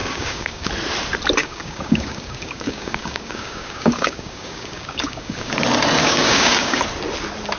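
Kayak paddling: paddle blades dipping and splashing, with water dripping and lapping against the kayak hull. A scatter of short clicks and splashes runs throughout, and there is a louder rush about five and a half seconds in.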